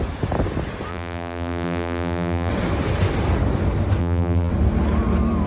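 Wind buffeting the microphone and water rushing past a moving motorboat's hull, with a low engine drone that grows steadily louder toward the end as another speedboat closes in.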